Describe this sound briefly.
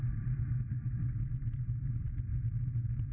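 Steady rumble of wind and tyre noise on a camera riding along on a moving road bicycle.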